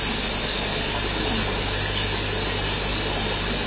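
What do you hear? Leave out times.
Aquarium pump and filtration running steadily: an even hiss of moving water over a low hum.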